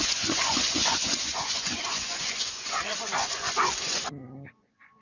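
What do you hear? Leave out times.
Dog barking in short bursts among running wild boars, over a loud rough rushing noise.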